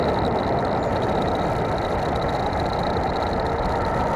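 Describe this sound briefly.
Go-kart engine running hard, heard from on board the moving kart.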